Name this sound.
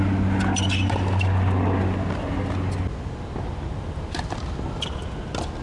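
tennis ball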